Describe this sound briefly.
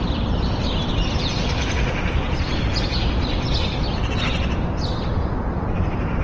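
Many small birds chirping and twittering over a steady low rumbling noise.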